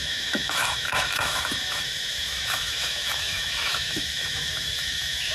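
A few sharp taps about half a second in, the loudest two close together, over a steady high background hum.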